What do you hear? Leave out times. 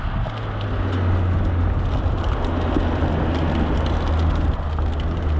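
Honda Civic Type R's turbocharged four-cylinder engine revving up and down repeatedly as the car is driven hard through a cone course, with tyre and wind noise on an outside-mounted microphone.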